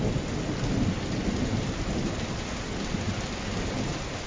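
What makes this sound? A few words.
rain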